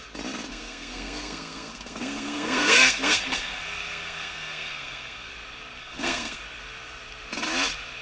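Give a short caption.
2017 Yamaha YZ250's single-cylinder two-stroke engine under way, revving up and falling back again and again as the throttle is opened and closed.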